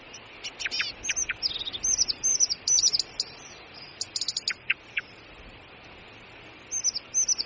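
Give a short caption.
Hazel dormouse calling: clusters of high-pitched chirps and squeaks over a steady hiss, including runs of four quick falling chirps.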